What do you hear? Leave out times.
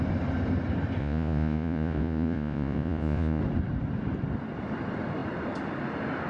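Amtrak Downeaster passenger train, led by a GE P42 diesel locomotive, crossing a steel deck bridge: a steady diesel engine drone with the running noise of the cars rolling over the bridge.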